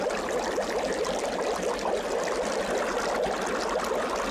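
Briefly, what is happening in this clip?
Water bubbling and babbling steadily, a dense run of small quick bubble pops.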